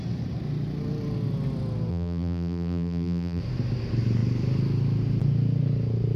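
Passing street traffic: motorcycle and car engines going by close, with one engine note falling in pitch about half a second in as a vehicle passes, and the engine noise swelling louder through the middle.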